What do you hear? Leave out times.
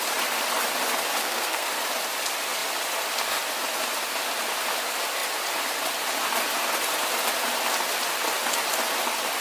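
Soft rain falling steadily: an even hiss of many fine raindrops with a light patter.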